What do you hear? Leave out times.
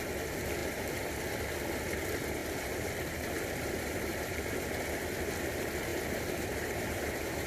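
Sand-and-water slurry gushing steadily from the outlet of a sand-pumping discharge pipe, with a low, steady engine-like hum underneath.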